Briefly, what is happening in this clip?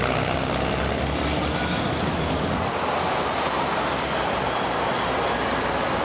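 Steady street traffic noise from passing vehicles.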